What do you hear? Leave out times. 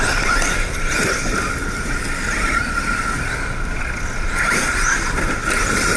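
Radio-controlled 1/8-scale brushless electric buggies running on forest ground: a steady high electric whine with tyres scraping and crunching over leaves and dirt, and a few short knocks.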